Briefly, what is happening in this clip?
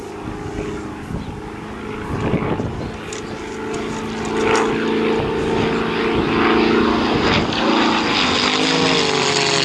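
Two Van's RV-7 light aircraft flying aerobatics in formation, their piston engines and propellers running hard.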